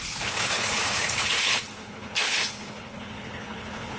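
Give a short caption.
Truck repair shop noise during work on a truck frame: a steady hiss with louder bursts of air hiss and a sharp knock, changing abruptly several times.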